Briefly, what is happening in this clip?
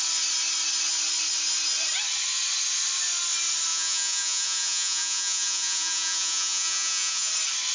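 Angle grinder running continuously as its abrasive disc grinds a steel butcher-knife blade: a steady whine over a loud grinding hiss.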